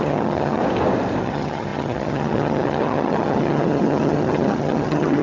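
Wind buffeting the microphone of a camera carried on a moving bicycle: a low rushing that swells and eases, with a few light clicks about four and a half seconds in.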